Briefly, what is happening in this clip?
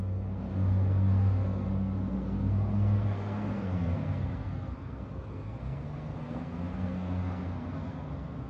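Military hovercraft's engines and ducted propellers running as it moves through spray, a low steady hum.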